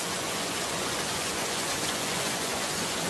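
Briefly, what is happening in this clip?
Steady, even hiss that does not change, with no distinct knocks or rubbing strokes standing out.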